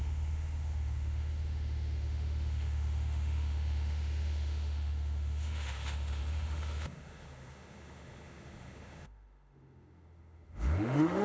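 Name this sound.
car exhaust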